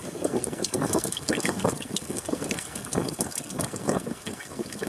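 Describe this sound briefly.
Water splashing irregularly as several hooked river fish thrash at the surface against the side of a wooden boat while the line is pulled in.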